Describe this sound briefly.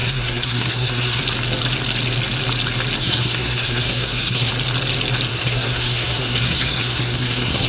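Battered squid rings deep-frying in hot oil in a wok: a steady sizzle, with a steady low hum underneath.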